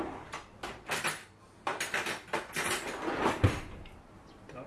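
Kitchen handling noises: a run of knocks, clicks and short scraping or rustling sounds as things are picked up and put down, with a sharper knock about three and a half seconds in.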